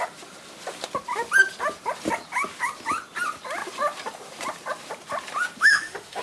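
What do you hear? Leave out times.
A litter of young Kishu Ken puppies squeaking and whimpering in many short, high cries as they crowd their mother to nurse, with scuffling on newspaper bedding.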